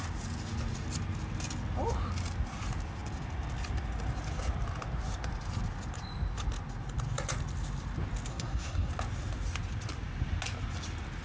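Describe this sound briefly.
Scattered clicks and taps of cardboard and paper craft materials being handled, over a steady low background rumble.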